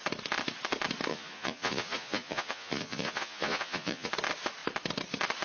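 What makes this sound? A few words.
firework candle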